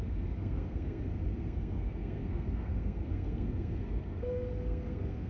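Steady low rumble of engine and airflow noise inside an airliner cabin during descent. A short clear tone sounds once, a little past the middle.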